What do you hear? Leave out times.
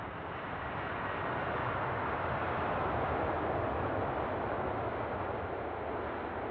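Boeing 747-400F four-engine jet passing by on its landing.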